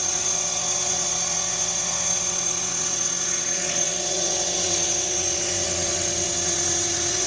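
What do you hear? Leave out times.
Align T-Rex 450 XL electric RC helicopter flying, its motor whine and rotor blades running steadily at a constant pitch.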